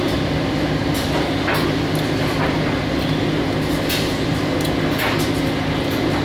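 A steady low hum, with a few soft clicks from eating: gloved hands pulling apart and dipping fufu, and chewing.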